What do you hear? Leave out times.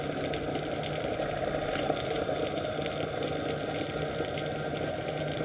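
Sightseeing boat's engine heard underwater, a steady unbroken drone.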